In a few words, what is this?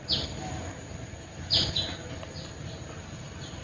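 bird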